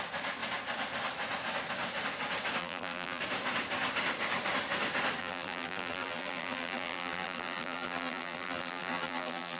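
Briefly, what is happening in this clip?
Narrow-gauge steam locomotives working a freight train: hissing steam exhaust with quick, even beats, growing steadily louder as the train approaches.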